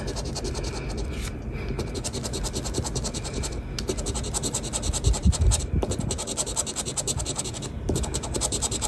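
Rapid scratching at the coating of a scratch-off lottery ticket, stroke after stroke, with short pauses every couple of seconds as each spot is uncovered. There is a soft bump about halfway through.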